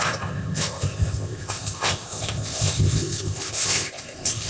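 Metal scissor-arm microphone stand being handled: a few sharp clicks and clacks, about two seconds apart, over low rustling handling noise.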